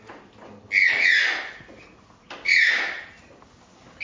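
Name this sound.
toucan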